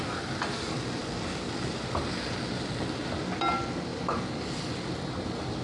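Minced meat sizzling in a metal pot over a gas flame while a wooden spoon stirs it, a steady hiss. The spoon knocks against the pot four times, the last two, about halfway through, ringing briefly.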